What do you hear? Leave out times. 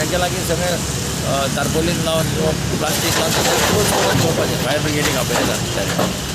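Men talking in the open over a steady low drone of an idling vehicle engine.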